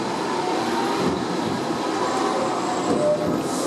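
Hong Kong electric tram running along its track, heard on board: a steady rumble and rattle from the car and its wheels on the rails.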